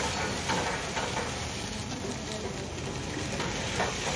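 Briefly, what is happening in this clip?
Paneer pepper fry sizzling in a steel pan over a high gas flame, with a ladle stirring and scraping against the pan now and then.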